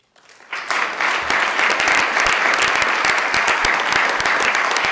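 A roomful of people applauding, the clapping swelling up within the first second and then holding steady and dense.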